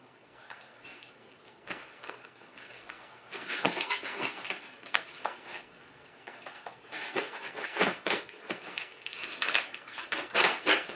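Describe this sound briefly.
A cardboard shipping box being opened and handled by hand.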